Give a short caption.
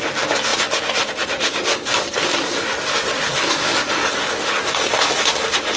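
Badger-hair shaving brush scrubbed and swirled over 36 hours of stubble, working soap lather onto the face: a continuous soft rubbing of wet bristles on whiskers.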